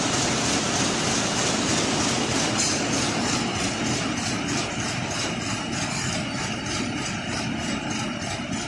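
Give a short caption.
Warp knitting machine running at speed.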